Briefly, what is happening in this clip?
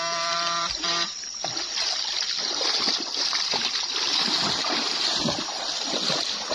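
A backpack electric fish stunner's inverter buzzes with a steady electrical hum.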